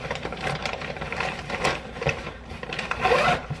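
A fabric lunch bag's zipper being pulled, amid the rubbing and scraping of a plastic food container being handled and packed, with a longer, louder rasp near the end.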